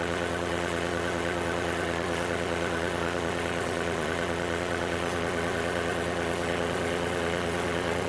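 Narrowboat's diesel engine idling steadily, with an even low beat.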